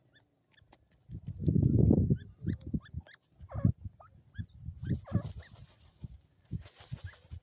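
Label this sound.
grey francolin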